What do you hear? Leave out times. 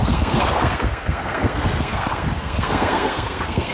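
Small lake waves lapping and washing onto a beach, rising and falling in irregular swells, with wind buffeting the microphone as a low rumble.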